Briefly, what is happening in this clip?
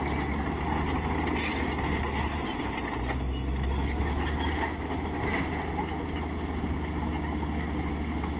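Heavy diesel engines of earthmoving machinery running loud and steady under work.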